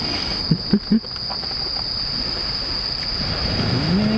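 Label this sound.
human hum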